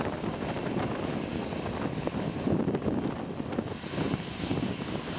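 Twin-jet airliner's engines running as it lands and touches down on the runway, mixed with wind buffeting the microphone.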